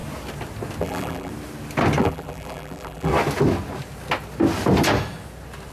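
A metal hatch being handled and slid shut: a series of knocks and clatters starting about two seconds in, the loudest just before the end.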